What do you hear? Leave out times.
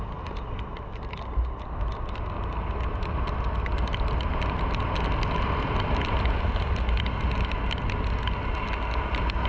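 Motorcycle riding on a wet city street: a steady engine note and tyre noise on the wet road, over a low wind rumble on the microphone.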